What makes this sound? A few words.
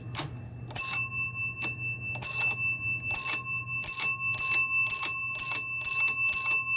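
pinball bell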